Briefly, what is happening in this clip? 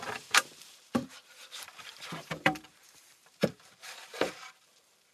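Rough-sawn wooden boards being handled: about five sharp wooden knocks as they are picked up and set down, with some scraping between.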